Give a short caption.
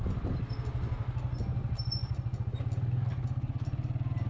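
A small engine running steadily, its low drone shifting a little in pitch.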